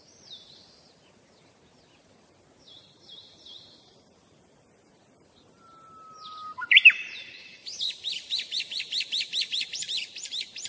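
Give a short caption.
Songbirds chirping.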